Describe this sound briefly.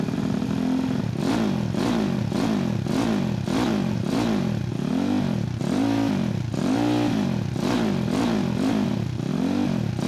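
Bored-up 160cc Yamaha Vega ZR motorcycle engine revving through a C2speed 'silent'-type prototype exhaust: quick repeated throttle blips.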